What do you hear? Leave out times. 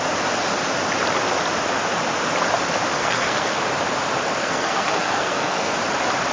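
Steady rush of a shallow mountain stream flowing over rocks.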